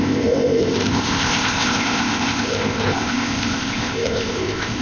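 Rice wine poured into a hot nonstick pan of frying king oyster mushrooms, ginger and garlic, sizzling steadily while a silicone spatula stirs. Four short low calls that rise and fall sound over the sizzle, about a second and a half apart.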